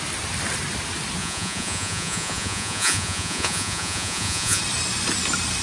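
A bolo blade striking a short bamboo tube once, a single sharp crack about three seconds in, followed by two lighter ticks, as the tube of a bamboo dove call is cut shorter to raise its pitch. Faint high chirps sound now and then over a steady background hiss.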